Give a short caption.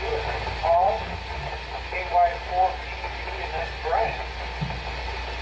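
A voice received over an amateur radio transceiver's speaker, thin and narrow-band, in short phrases over a steady low hum: the station called on the simplex net coming back with an acknowledgement.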